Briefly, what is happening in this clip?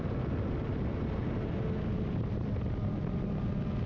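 Yamaha KT100 two-stroke kart engine running hard in a race.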